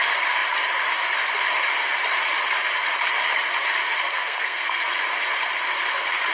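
Steady rain falling, an even hiss with a few sharp drop ticks scattered through it.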